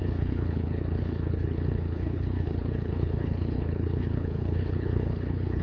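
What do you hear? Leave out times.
Triumph Daytona 675R's inline three-cylinder engine idling steadily through a Yoshimura Alpha full exhaust.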